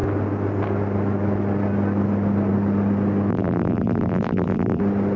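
Jump plane's engine and propeller running steadily, a constant hum heard from inside the cabin with the door open and air rushing past.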